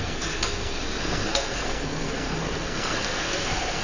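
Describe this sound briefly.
Chopped amaranth leaves (thotakura) sizzling in hot oil in a pan as they release their water, with a steady hiss. A few sharp knocks of the stirring utensil against the pan break in through it.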